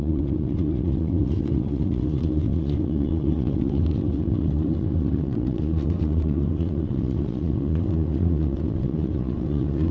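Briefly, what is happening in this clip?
Jet airliner cabin noise in cruise: the engines and the airflow over the fuselage make a steady low drone.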